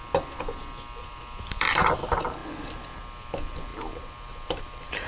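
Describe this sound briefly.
Metal parts of a turntable motor and drive plate being taken apart by hand with a screwdriver on a workbench.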